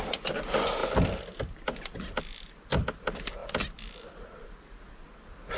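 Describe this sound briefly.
Scattered clicks and knocks from a grease gun and tools being handled while greasing an outboard engine.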